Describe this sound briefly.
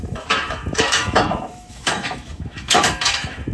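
Steel bash plate clanking and scraping against the vehicle's underbody as it is lifted and pushed into place: a run of irregular metal knocks.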